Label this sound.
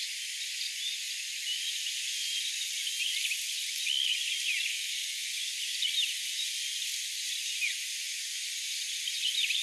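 insects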